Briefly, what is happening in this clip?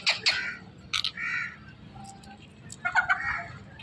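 Rose-ringed parakeet calling.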